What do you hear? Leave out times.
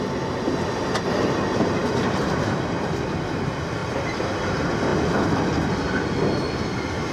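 Freightliner Class 66 diesel locomotive.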